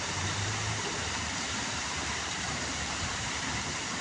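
Fountain water jetting up and cascading over the basin rims into the pool, a steady splashing hiss.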